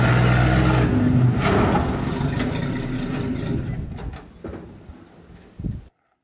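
Old Chevrolet pickup's engine running loud as the truck slides on a dirt track, then fading away over several seconds. A few short knocks follow near the end, with brief moments of silence between them.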